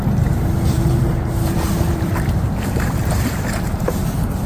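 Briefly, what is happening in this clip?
Boat motor running steadily at trolling speed with a low rumble. A few small splashes come from a hooked lake trout thrashing at the surface.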